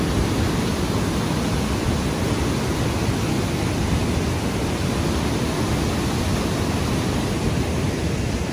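Steady rushing roar of the Niagara River's whitewater rapids above the falls.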